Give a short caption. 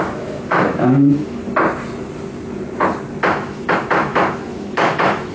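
Chalk tapping and scraping on a blackboard while a formula is written, in short irregular strokes grouped in quick runs with brief pauses between them.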